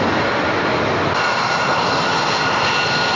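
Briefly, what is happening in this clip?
Lockheed Martin F-22 Raptor's twin Pratt & Whitney F119 turbofan engines running at taxi power: a loud, steady jet roar with high-pitched whine tones.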